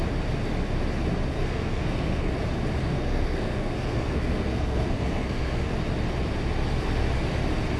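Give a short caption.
Steady low rumble of a truck's engine and tyres on the road, heard from inside the cab while cruising at speed.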